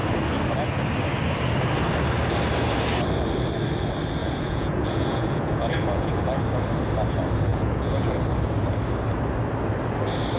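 Twin-engine jet airliner climbing out after takeoff, with steady turbofan engine noise. The sound changes abruptly about three seconds in.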